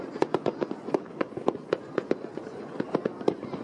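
Fireworks display: aerial shells bursting in a rapid, irregular run of sharp bangs, several a second.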